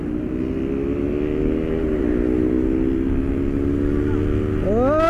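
Motorcycle engine running under way, its pitch slowly climbing, with a short dip in pitch about two seconds in. Near the end comes a loud, quick rev that rises sharply in pitch and then cuts off.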